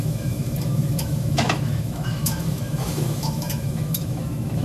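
Sauce-brushed pork ribs sizzling in a wire grill basket over a charcoal fire, over a steady low hum. Metal tongs clink against the wire grill a few times.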